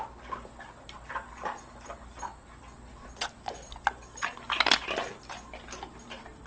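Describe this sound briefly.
Dog crunching ice cubes in its mouth: irregular crunches and clicks.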